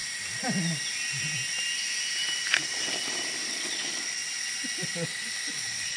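Steady high-pitched drone of forest insects, several held tones at once, with a single sharp click near the middle.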